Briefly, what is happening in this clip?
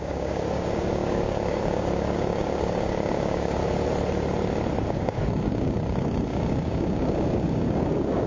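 Go-kart engine running steadily as the kart drives round the track, heard from on board.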